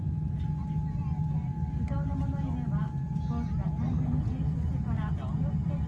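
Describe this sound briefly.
Steady low rumble of cabin noise inside a Boeing 787-10 airliner taxiing after landing, with passengers talking in the background.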